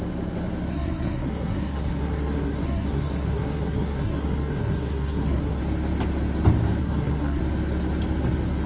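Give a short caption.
Mack LE garbage truck's diesel engine idling steadily, with a couple of single knocks.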